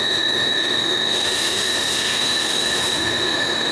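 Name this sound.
machine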